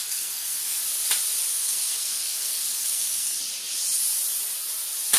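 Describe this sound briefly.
RS500 spray machine spraying Magnum R-125 onto fibre gypsum board.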